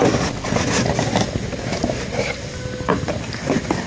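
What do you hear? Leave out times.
Cardboard box and packaging handled by hand, with scattered light knocks, taps and rustles.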